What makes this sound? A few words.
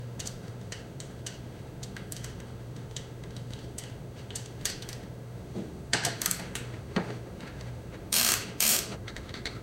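metal parts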